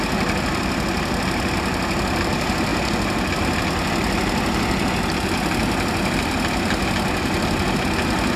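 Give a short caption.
Hovercraft engine idling steadily, driving the ducted propulsion fan at low speed.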